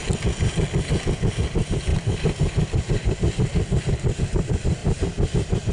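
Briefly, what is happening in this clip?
Battery-powered Plarail toy train running on plastic track.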